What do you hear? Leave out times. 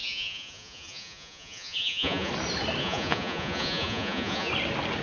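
Small songbirds singing high chirps and fast trills of short notes, with two louder trill bouts.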